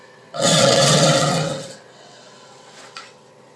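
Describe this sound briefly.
American alligator bellowing: two long, deep rumbling bellows.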